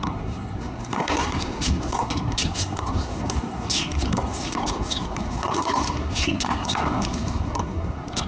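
Outdoor racquetball rally: a string of sharp, irregularly spaced knocks as the rubber ball is struck by racquets and hits the concrete wall, the loudest about two thirds of the way through, with shoes scuffing on the court.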